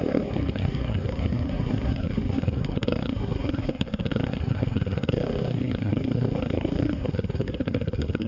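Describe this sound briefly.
Dirt bike engine heard close up, revving up and down several times as it is ridden over a rough trail, with the bike rattling and clattering over rocks.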